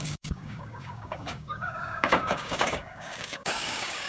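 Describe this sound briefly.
Roof-tiling work.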